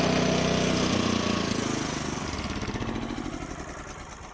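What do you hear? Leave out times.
Honda snowblower's four-stroke engine running steadily under load.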